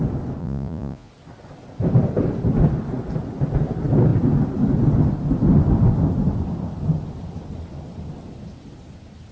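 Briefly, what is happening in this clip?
Thunder: a rumble dies down.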